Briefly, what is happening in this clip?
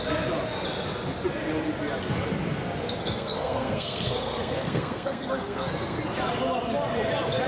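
Basketball bouncing on a hardwood gym floor during play, with players' voices and chatter echoing in a large hall.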